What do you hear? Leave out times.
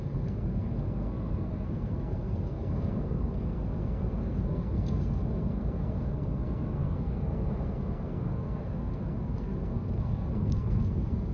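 A car being driven, with a steady low rumble of engine and road noise.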